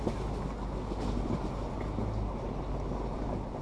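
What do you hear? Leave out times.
An off-road 4x4's engine runs steadily at low revs as the vehicle creeps over a rocky gravel trail, with tyres crunching and stones clicking now and then under the wheels.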